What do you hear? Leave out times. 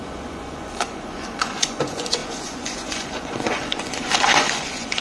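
Plastic packaging bags being handled: scattered light crinkles and clicks.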